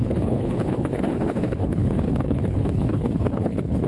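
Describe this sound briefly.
Freefall wind rushing over the camera's microphone during a skydive: a loud, steady, deep roar of air with no let-up.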